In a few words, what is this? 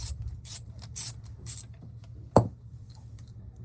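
ratchet wrench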